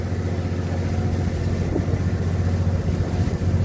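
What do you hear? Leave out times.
Steady low hum of a fishing boat's running machinery.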